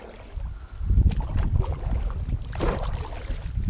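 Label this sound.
kayak paddle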